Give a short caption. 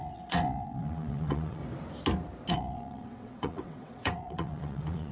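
Hammer blows on a steel punch set against a Kia Pride's rear wheel hub nut and lock washer, locking the nut in place.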